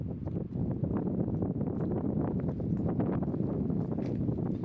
Soundscapes > Nature
bird singing and wind